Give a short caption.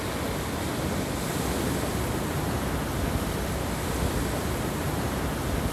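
Sea surf breaking among rocks and washing over a pebble beach: a steady, even rush of waves.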